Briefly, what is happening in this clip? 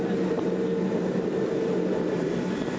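Ilyushin Il-76's four Soloviev D-30KP turbofan engines running steadily at high power during the take-off run, heard from inside the aircraft as a loud, even engine noise with a low steady hum.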